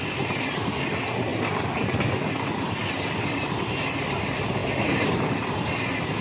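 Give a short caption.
Express passenger train hauled by a WAP-7 electric locomotive passing at speed without stopping, its coach wheels clattering rhythmically over the rail joints.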